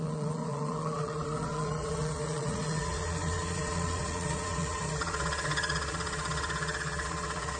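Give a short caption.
Small benchtop metal lathe motor spinning up and running, turning a brass blank while it is cut in two, with a steady whir and a high hiss.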